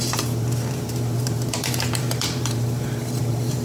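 Origami paper crinkling and clicking as it is folded and pivoted by hand: scattered light clicks, busiest about two seconds in. A steady low hum runs underneath.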